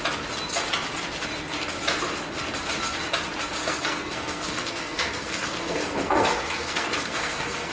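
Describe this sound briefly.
Irregular mechanical clicking and knocking, like a working mechanism or tools being handled, over a steady background hum.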